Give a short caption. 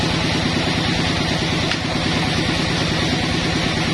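Band sawmill running steadily with a continuous machine drone as a log is sawn.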